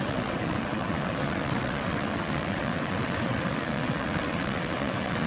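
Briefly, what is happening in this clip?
Surf breaking on a sandy beach.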